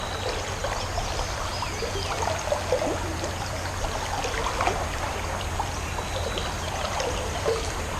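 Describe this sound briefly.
River current flowing steadily over a shallow riffle, a faint babble of water with small scattered gurgles.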